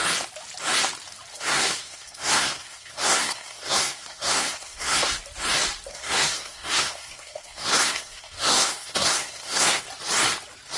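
Steady back-and-forth strokes by hand, about two a second, each a short hissing scrape.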